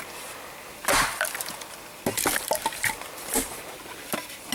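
Axe chopping a branch laid over a wooden stump: a string of sharp strikes into the wood, the loudest about a second in, with lighter knocks and cracks between them.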